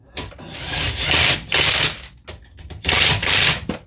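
DeWalt cordless impact wrench hammering a car wheel's lug bolts tight in short bursts, two bursts a bolt, the pairs about a second and a half apart.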